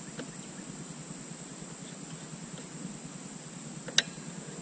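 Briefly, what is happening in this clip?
Steady high-pitched insect drone.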